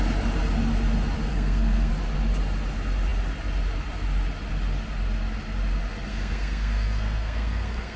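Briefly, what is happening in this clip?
Class 643 (Bombardier Talent) diesel multiple unit pulling out.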